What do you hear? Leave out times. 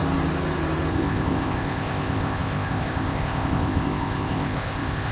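A steady low mechanical drone with several held tones.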